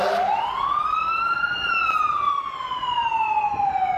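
Fire engine siren on a slow wail: the pitch climbs for about two seconds, then slowly falls through the rest, starting to climb again just after.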